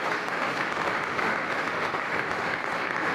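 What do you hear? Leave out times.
An audience applauding.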